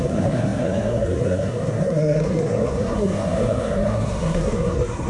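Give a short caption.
Electric motors and propellers of an FPV drone whining, heard through its onboard camera's microphone.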